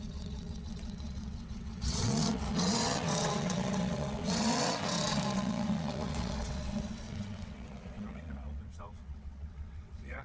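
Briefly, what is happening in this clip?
Land Rover ambulance engine, currently running on LPG, idling steadily.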